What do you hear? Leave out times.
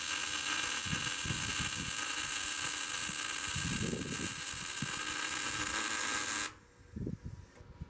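Arc welder laying a bead on steel angle-iron rails inside a steel smoker chamber.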